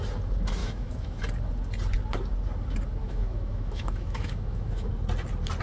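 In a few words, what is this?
footsteps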